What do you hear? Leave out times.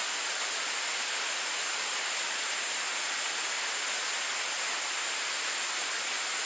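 Staged-combustion liquid rocket engine prototype firing at steady state on a ground test stand, its exhaust plume making a constant, even rushing hiss with little bass and no change in level.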